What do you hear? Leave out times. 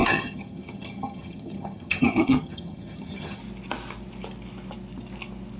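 A metal fork scraping and clinking against a plate, with close-up chewing in between.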